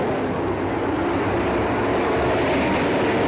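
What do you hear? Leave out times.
Several dirt modified race cars' V8 engines running together as the cars circle the dirt track, a steady, continuous engine noise.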